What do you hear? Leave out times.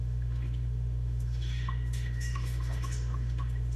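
Metal tongs clicking against a stainless steel steamer basket as wet, steamed wool yarn is lifted out.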